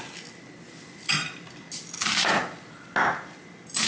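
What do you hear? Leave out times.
Chef's knife chopping food on a wooden cutting board.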